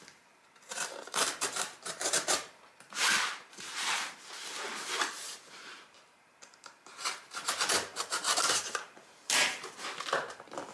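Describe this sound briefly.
A cardboard shipping box being opened by hand: the sealing tape cut and torn, and the cardboard flaps scraped, rubbed and pulled open, in a string of rustling bursts with short pauses between them.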